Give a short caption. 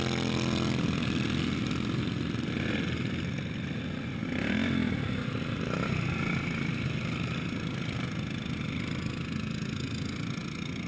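Racing lawn tractor engines on an ice track: one runs loud and close.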